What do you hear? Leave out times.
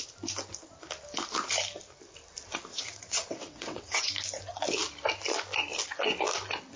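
Close-miked biting and chewing of oven-roasted chicken wings: wet, crunchy chewing with many sharp clicks.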